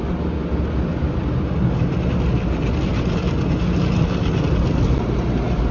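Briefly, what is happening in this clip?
Automatic car wash working over the car, heard from inside the cabin.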